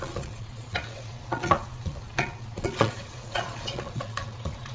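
Wooden spatula stirring cut okra frying in oil in a nonstick saucepan: irregular scrapes and knocks against the pan, roughly one every half second to second, over a faint sizzle. A steady low hum runs underneath.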